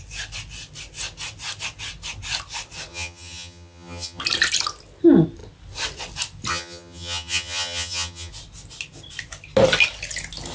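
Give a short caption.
Wet feet being scrubbed in a basin of water, by hand and with a bristle foot brush: runs of quick, even rubbing strokes, with drips and a few louder splashes.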